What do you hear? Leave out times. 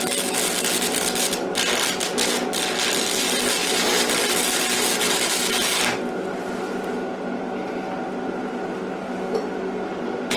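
Stick (arc) welder arc crackling and hissing as a coated steel electrode burns a bead.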